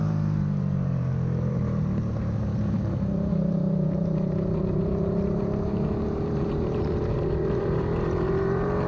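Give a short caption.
Sport motorcycle engine running hard on track, heard from a camera on the bike. Its pitch climbs and falls several times as the bike accelerates and slows for corners, with a few sudden drops in revs.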